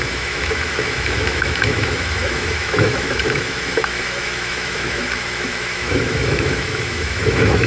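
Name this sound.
wind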